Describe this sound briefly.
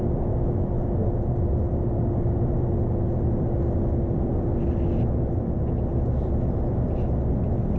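Scania K310UB bus with its 8.9-litre five-cylinder Scania diesel and ZF Ecomat six-speed automatic, cruising steadily through a road tunnel, heard from the front of the cabin as a loud, even rumble of engine and tyre noise.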